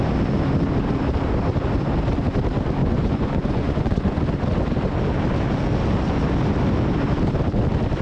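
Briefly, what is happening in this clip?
Steady wind on the microphone over the drone of a Mercury outboard motor running a bass boat at cruising speed.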